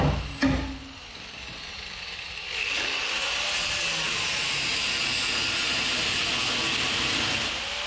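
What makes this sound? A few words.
power tool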